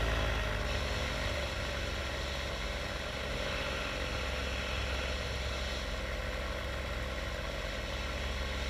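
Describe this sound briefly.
Paramotor engine running steadily in flight.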